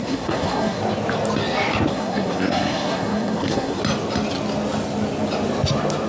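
Scattered clinks and light scrapes of a serving utensil against plates and a frying pan as food is dished out, the sharpest clink a little past halfway, over a faint steady hum.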